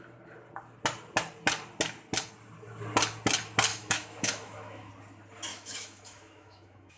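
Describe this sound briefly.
Lemongrass stalks struck with a knife on a plastic chopping board: quick runs of sharp knocks.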